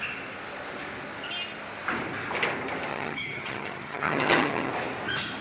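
Small cargo truck rolling slowly onto a ferry's steel loading ramp, its engine running under a steady rumble of mechanical noise. A few short, sharp high-pitched sounds cut through along the way.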